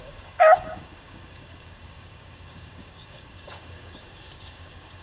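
A beagle gives one short, high bark about a second in while working a rabbit's scent trail.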